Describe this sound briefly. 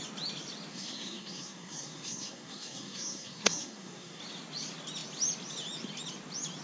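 Birds chirping and twittering, many short high calls overlapping one another over a steady outdoor hiss.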